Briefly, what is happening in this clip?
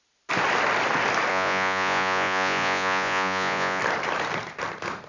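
Audience applauding.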